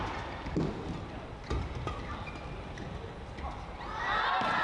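Badminton rally over arena crowd noise: a sharp racket strike on the shuttlecock just under a second in, then a short swell of shouting and crowd cheering near the end as the point is won.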